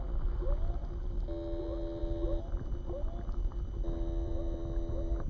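RC model destroyer's sound modules: a ship's whooper alarm sounding short rising whoops about twice a second, with two horn blasts of just over a second each, about one and a half seconds in and again about four seconds in, over a low rumble.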